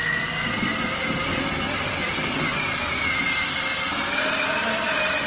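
Electric motor of a battery-powered ride-on toy motorbike, giving a steady high whine that rises slightly in pitch as it drives along.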